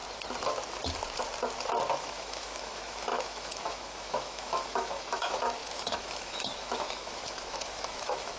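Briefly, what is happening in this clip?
Rain falling.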